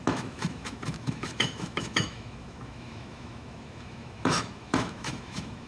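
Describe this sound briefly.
Chef's knife mincing garlic on a plastic cutting board: quick, uneven knocks of the blade on the board.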